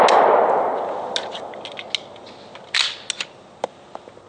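A single 9mm gunshot from a Glock 19 right at the start, its echo fading over about two seconds. It is followed by a few sharp metallic clicks of the pistol being handled, the loudest about three seconds in. The round is recently thawed ammunition that fires but lacks the power to cycle the slide.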